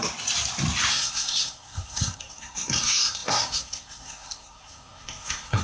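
Cardboard packaging being handled: a flat cardboard mailer and the flaps of a shipping box scraping and rustling, with a couple of sharp knocks, one a bit past halfway and one near the end.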